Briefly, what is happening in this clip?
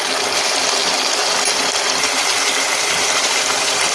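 Thick spinach-and-garlic gravy simmering in a clay pot: a steady bubbling, sizzling hiss, broken now and then by short scrapes of a metal spatula as it is stirred.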